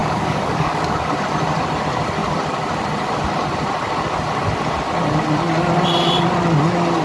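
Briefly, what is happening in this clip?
Steady background road-traffic and engine noise.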